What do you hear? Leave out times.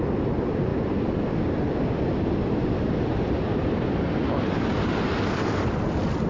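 Ocean surf breaking and washing through the shallows, with wind on the microphone.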